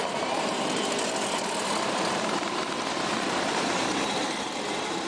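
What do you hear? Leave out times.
Many Puch mopeds' small two-stroke engines running together as a column rides past, a steady din of overlapping engine notes whose pitches waver up and down.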